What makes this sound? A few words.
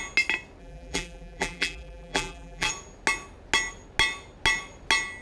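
hammer on anvil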